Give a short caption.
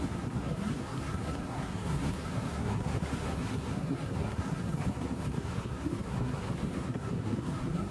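Steady drone of a boat under way, its engine running, with wind buffeting the microphone.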